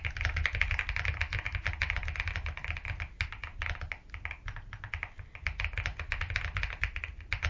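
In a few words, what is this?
mechanical keyboard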